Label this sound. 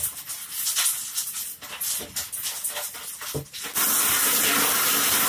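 shower spray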